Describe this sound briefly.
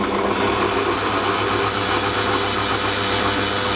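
A few sharp clicks and knocks of metal parts being handled.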